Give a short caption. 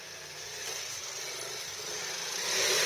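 A Honda Magna 50's small single-cylinder four-stroke engine, bored up with a Daytona cylinder, running as the bike is ridden around.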